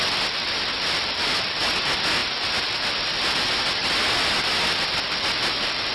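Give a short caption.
A loud, steady, even hiss like static, unbroken and without speech.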